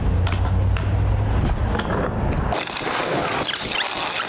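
Kick scooter wheels rolling over asphalt with wind rumbling on the microphone and a few sharp clicks. About two and a half seconds in it changes abruptly to a clattering rattle of the wheels over brick pavers, with many sharp clicks.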